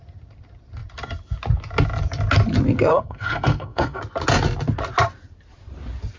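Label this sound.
die-cutting machine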